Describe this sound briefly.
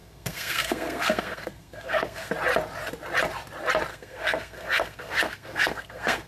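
Metal spoon stirring and scraping around a bowl, mixing instant mashed potato flakes with cold water into a stiff mash. The strokes are rough and uneven, and at times come quick and close together.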